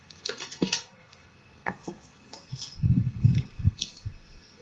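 Cards and packing being handled and taken out of a cardboard subscription box: paper and card rustling with scattered light clicks and taps, and a few soft thuds about three seconds in.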